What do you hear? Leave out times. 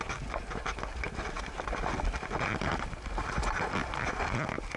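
Handling noise on a camera strapped to a Siberian Husky: dense clicks, scrapes and rustling from the mount and the dog's fur rubbing as it walks and sniffs over dry forest leaf litter.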